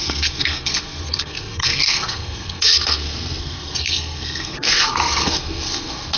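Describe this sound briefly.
A metal spoon stirring thick beans with sliced sausage in a stainless steel pot: wet squelching and irregular scrapes and clinks of the spoon against the pot.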